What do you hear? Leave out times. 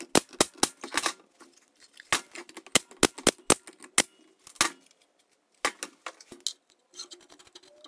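Workshop handling of wood and tools during the assembly of a plywood box: scattered sharp clicks and knocks.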